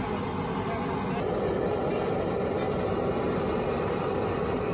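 Kachoris deep-frying in a wok of hot oil: a steady sizzle that grows a little louder about a second in.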